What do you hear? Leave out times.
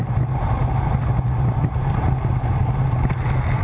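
Loud, steady wind rush and rumble on the microphone of a camera carried on a road bike descending at speed.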